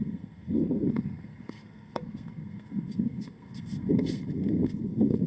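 Tennis rally on a hard court: sharp pops of the ball off racket strings and bouncing, the loudest about five seconds in, with footsteps on the court, over gusts of wind rumbling on the microphone.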